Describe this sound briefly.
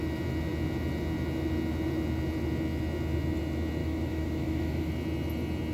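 Jet airliner cabin noise in flight.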